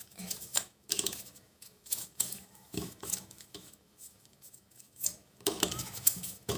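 Plastic science-kit parts clicking and knocking as they are handled and pushed together, a string of irregular sharp taps.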